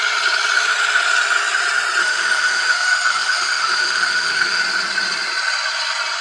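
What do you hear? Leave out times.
N-scale model trains running on the layout's track: small electric motors whirring and wheels clattering and scraping over the rails.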